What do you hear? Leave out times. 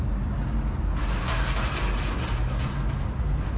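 Steady, loud low rumble of outdoor city noise.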